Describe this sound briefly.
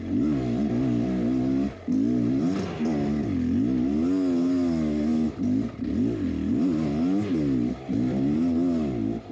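Beta X Trainer 300 dirt bike's two-stroke engine revving up and down under constant throttle changes.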